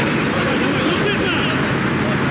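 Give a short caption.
Pitch ambience of a football match: players shouting and calling to each other over a steady background hiss.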